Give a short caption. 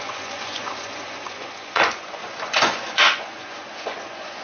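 Baked navaga fish and potatoes sizzling on a hot baking tray pulled out of the oven, with several sharp metal knocks from the tray and oven rack being handled.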